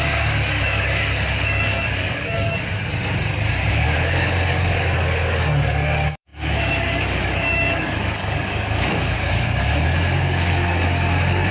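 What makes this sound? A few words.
engine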